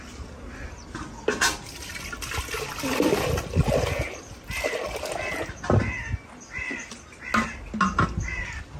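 Liquid poured from a steel bowl into a clay pot, splashing and trickling, with a few sharp clinks of steel vessels, the loudest a little before the end. Crows caw several times in the background through the second half.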